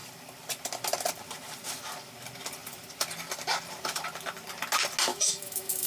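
Rustling and crinkling of a parcel's packaging being opened by hand, with scattered small clicks and taps, busier and louder in the last couple of seconds.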